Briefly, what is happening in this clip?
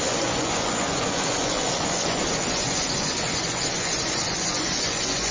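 Tablet foil-wrapping machines and their conveyor line running: a steady mechanical hiss with a constant thin high whine over it.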